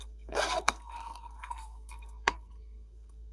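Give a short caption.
Small plastic sequins tipped out of a plastic container into a palm.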